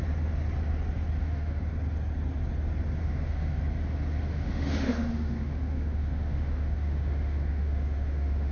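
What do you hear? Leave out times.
Car driving on a road: a steady low engine and road rumble.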